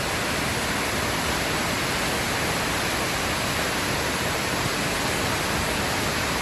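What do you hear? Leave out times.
Tall waterfall in heavy flow plunging down a rock face: a steady, unbroken rush of falling water.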